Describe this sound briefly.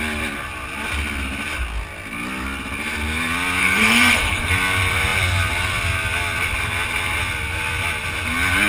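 Dirt bike engine revving up and down over and over as it is ridden along a rough trail.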